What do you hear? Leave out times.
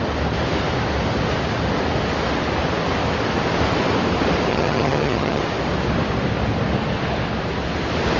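Small waves breaking and washing up a sandy beach: a steady hiss of surf that rises and falls as each wave comes in.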